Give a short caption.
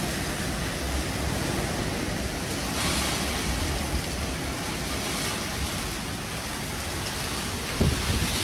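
Hurricane winds and heavy rain: a dense, steady rush of wind and rain, with gusts buffeting the phone's microphone in a low rumble.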